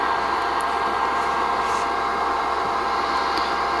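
Steady background hiss with a faint steady hum, and no distinct sound event: room tone.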